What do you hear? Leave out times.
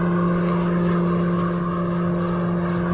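Electric RC P-47 Thunderbolt model in flight, its 24x12 propeller and electric motor droning at a steady pitch together with an onboard RealSound sound system simulating an R-2800 radial engine. The sound fades slowly as the plane flies away.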